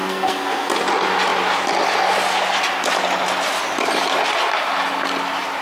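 Tennis balls struck by rackets and bouncing on a clay court during a serve and rally: sharp pops about once a second, with a steady low hum underneath.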